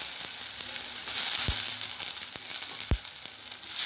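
Chopped onions, tomatoes and green chillies sizzling in hot oil and ghee in a steel kadai. Two sharp knocks come about a second and a half apart, the second louder. Near the end the sizzling grows louder as a spoon starts stirring the vegetables.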